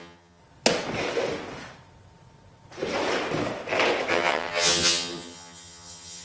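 A Brittany dog racing around, its paws scrabbling and skidding on a rug and hardwood floor in three bursts, with a sharp thump about half a second in.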